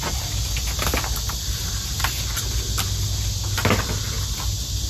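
Scattered sharp clicks and snaps, the loudest about four seconds in, as a banana plant's flower stalk is cut with a small hand tool. A steady insect buzz sits behind them.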